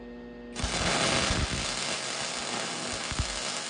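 Wire-feed welder arc striking about three-quarters of a second in, then a steady, loud crackling sizzle as a bead of weld is laid around a slowly rotating steel shaft to build up its worn surface.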